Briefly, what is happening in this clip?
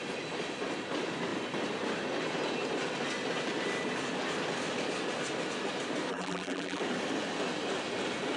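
Freight cars of a long mixed freight train rolling past: a steady, loud rumble and rattle of steel wheels on rail.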